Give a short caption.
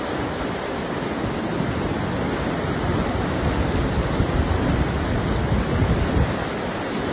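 Fast-flowing floodwater rushing, with wind buffeting the microphone, a steady rushing noise.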